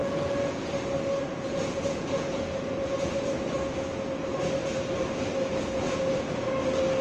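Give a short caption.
R143 subway car running at a steady speed, heard from inside the car: a constant rumble of wheels on rail with a steady whine throughout and scattered light clicks from the track.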